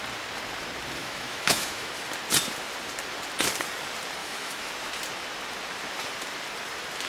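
Steady hiss like light rain falling on forest foliage, with three sharp snaps about a second apart, starting about one and a half seconds in.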